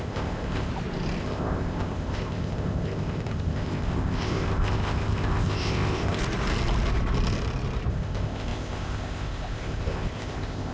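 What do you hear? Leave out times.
Water rushing past the hull and outrigger of a paraw sailboat under sail, with wind buffeting the microphone.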